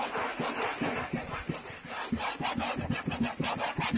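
A cloth soaked in isopropyl alcohol being rubbed hard over a white chair seat. It makes rapid back-and-forth scrubbing strokes that get quicker and louder about halfway through, at roughly five a second.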